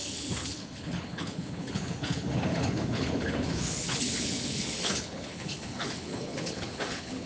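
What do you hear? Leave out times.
Small Orenstein & Koppel 0-4-0 steam tank locomotive running slowly past, its wheels clicking and clanking over the rail joints and pointwork, with steam hissing.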